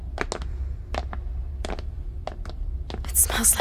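Low, steady room hum with soft, scattered clicks at uneven intervals. Near the end comes a breathy, whisper-like voice sound.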